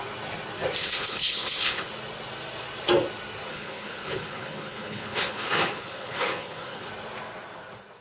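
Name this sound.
wall chaser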